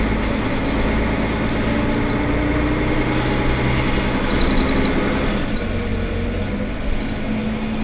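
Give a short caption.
Mercedes-Benz Citaro Facelift city bus engine running continuously, its pitch rising and settling several times.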